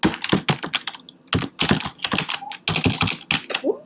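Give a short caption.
Typing on a computer keyboard: quick runs of key clicks with short pauses between them, as a shell command is typed out.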